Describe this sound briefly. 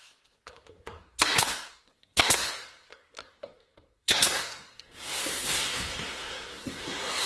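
Pneumatic nailer firing 3/4-inch nails into 1/4-inch plywood panels.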